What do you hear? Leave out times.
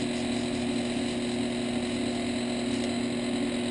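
Small wood lathe running with a steady hum, with sandpaper held against the spinning wooden workpiece to sand its underside.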